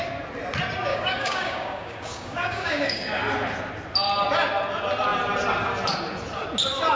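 A basketball bouncing on a hardwood gym floor, with sharp knocks at irregular intervals. Indistinct chatter from players and spectators runs underneath, echoing in the large gym.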